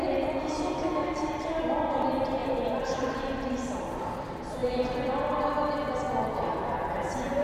St Vincent de Paul, Paris, France - Late trains
Announcement of late trains, because of complicate weather conditions. You can hear the enormous schedule panel, which sadly had been destroyed and replaced with anonymous and disgracious small TV.
5 January 2015, ~10:00